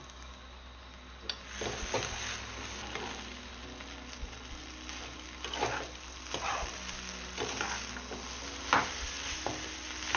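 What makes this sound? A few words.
frying rice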